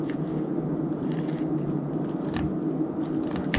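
Folding pocket knife cutting through the tissue of a raw fish being gutted on a plastic cutting board: a few faint short clicks over a low steady background hum.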